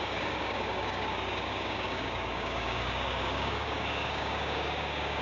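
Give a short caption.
John Deere farm tractor engine running steadily at a low idle.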